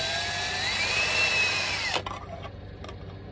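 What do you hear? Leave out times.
Cordless drill boring a hole into a cast plastic antler piece, its motor whine rising and falling in pitch several times as the trigger and load change.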